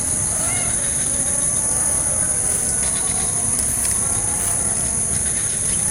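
Steady high-pitched insect chorus, a continuous shrill drone, with a low rumble underneath and a few faint short chirps.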